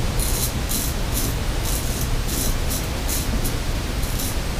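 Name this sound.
straight razor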